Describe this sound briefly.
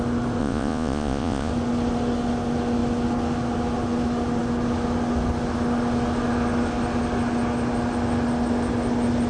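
A steady mechanical hum at one unchanging pitch over a constant rushing noise.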